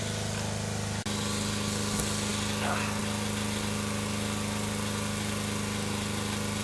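Steady low electrical hum of a battery charger running on fast charge, with a brief break about a second in.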